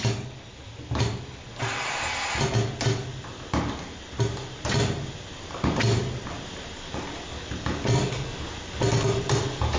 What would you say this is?
Sound effects > Other mechanisms, engines, machines
The random rattly clunking of an escape valve opening and closing, in an echoey chamber beneath a Victorian steam-driven beam engine. Occasional hissing jets of steam are also audible. Recorded with a hand-held Zoom H5, using its standard X/Y microphone capsule.